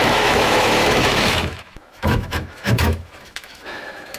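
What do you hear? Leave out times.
Cordless reciprocating saw cutting through old wooden closet framing.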